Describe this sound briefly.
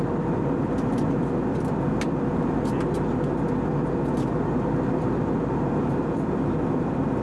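Steady cabin noise of an Airbus A320-200 in flight, heard from inside the cabin beside the wing-mounted jet engine: an even roar with a constant low hum.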